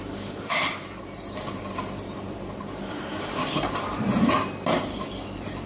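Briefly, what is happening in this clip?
Kettle popcorn maker popping corn.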